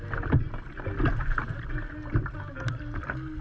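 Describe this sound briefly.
Paddle strokes and choppy sea water splashing and slapping against the hull of a Feel Free Moken 14 sit-on-top kayak, with a steady low rumble and irregular splashes.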